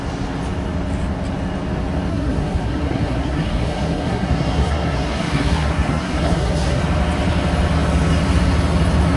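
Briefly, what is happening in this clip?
Diesel locomotives hauling a double-stack container freight train approach and pass, their engine drone growing steadily louder.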